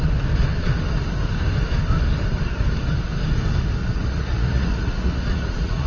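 Steady rushing roar of the Horseshoe Falls, with wind rumbling on the microphone.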